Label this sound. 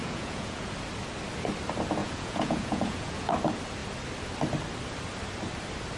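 printer buttons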